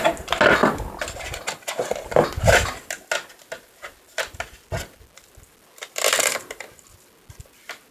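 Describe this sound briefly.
Homemade cup bell swinging, its clapper clicking against the inside of the disposable cup in quick light taps. The taps come in several bursts.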